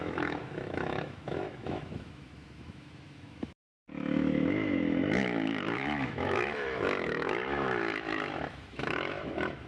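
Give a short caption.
Dirt bike engine revving hard on a steep hill climb, its pitch swinging up and down with the throttle.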